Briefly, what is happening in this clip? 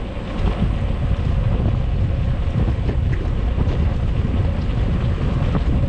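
Wind buffeting a camera microphone on a moving bicycle: a loud, steady, low rumbling rush.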